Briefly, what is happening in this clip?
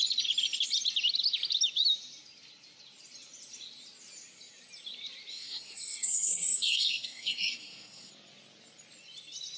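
Several small birds singing and calling together in a dense chorus of high chirps and trills.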